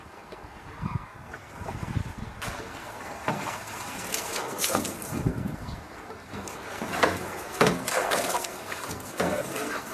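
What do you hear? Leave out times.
Water sloshing and splashing in a metal tub as a brown bear moves about in it and handles a garden hose, in irregular bursts.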